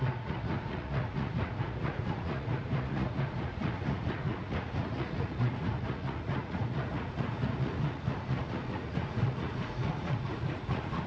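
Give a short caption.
Western Maryland Scenic Railroad No. 1309, a Baldwin 2-6-6-2 Mallet steam locomotive, working hard with a dense run of exhaust beats and the rumble of its train.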